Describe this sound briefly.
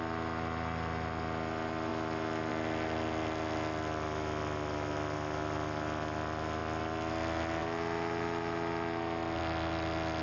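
Paramotor engine and propeller droning steadily in flight, its pitch rising and falling slightly.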